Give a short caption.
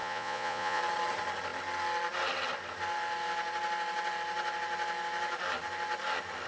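CNC 3018 Pro Max router milling a copper-clad circuit board with a 30-degree V-bit: the spindle motor runs with a steady whine as the bit cuts isolation traces about 0.2 mm deep. The sound changes briefly a few times along the way.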